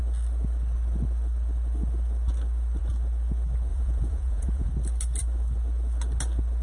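Light crinkling and rustling of poly deco mesh being handled, with a couple of sharp clicks about five and six seconds in, over a steady low hum.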